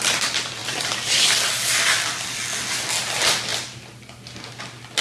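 Crinkly potato chip bag being pulled open and handled: a dense run of crackling, loudest in the first three and a half seconds, with a sharp crackle about three and a half seconds in and another short burst near the end.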